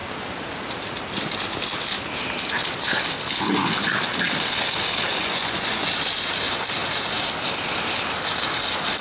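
Dry fallen leaves crunching and rustling under standard poodle puppies running and wrestling in play. The crackling starts about a second in and becomes busy and continuous, with a brief, lower-pitched sound about four seconds in.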